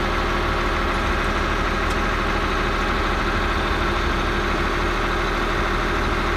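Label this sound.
tractor engine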